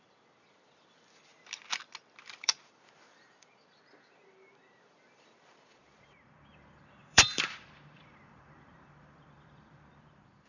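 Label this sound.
air rifle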